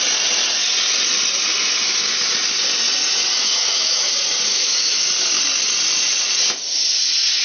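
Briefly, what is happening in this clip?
CNC plasma cutter cutting a circle out of 5 mm plate.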